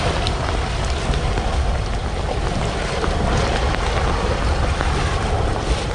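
Wind buffeting the microphone in a steady low rumble, with the engine of the towing motorboat running underneath.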